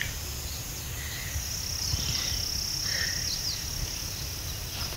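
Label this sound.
insect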